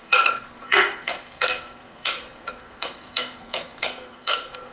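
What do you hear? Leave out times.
A utensil scraping and knocking against the inside of a glass mixing bowl as thick corn pudding batter is scraped out into a casserole dish: an irregular run of clinks and scrapes, several leaving a short ringing tone from the glass.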